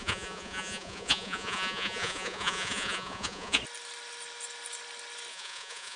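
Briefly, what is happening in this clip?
A person biting into and chewing corn on the cob, a run of short clicks and mouth sounds over a low room hum.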